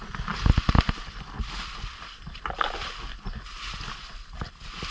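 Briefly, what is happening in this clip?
Tall grass and leafy scrub rustling and swishing against the body and camera while walking through dense undergrowth, with footsteps.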